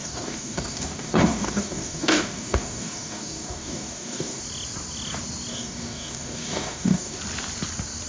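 Pigs shifting and nosing at a wooden feed trough: a few scattered soft knocks and shuffles, the loudest about a second in, over a faint steady high insect drone. A short run of about six faint high chirps in the middle.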